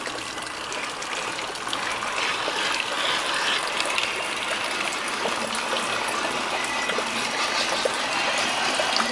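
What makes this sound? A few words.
water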